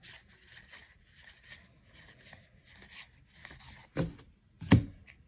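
Magic: The Gathering trading cards sliding and rubbing against each other as a stack is flipped through by hand, card by card, with two sharper clicks about three and a half and four and a half seconds in, the second the loudest.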